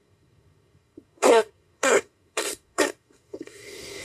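A child making four short, buzzy, fart-like blowing noises with his mouth, roughly half a second apart.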